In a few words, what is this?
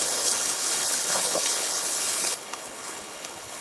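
sheep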